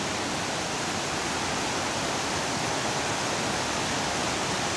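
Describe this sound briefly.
Seasonal stream running full and cascading over rocks: a steady, even rush of water.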